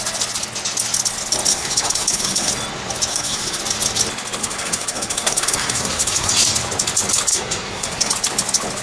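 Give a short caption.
Soft boiled potatoes being grated by hand on a flat stainless-steel grater: a run of quick, irregular scraping strokes.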